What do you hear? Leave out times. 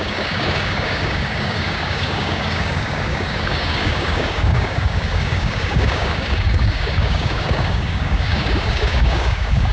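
Wind buffeting the microphone, with a few stronger gusts, over the steady wash of surf on a beach.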